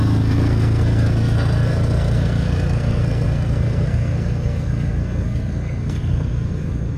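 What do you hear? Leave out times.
A motor engine running close by.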